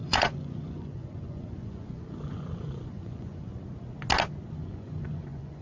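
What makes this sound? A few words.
click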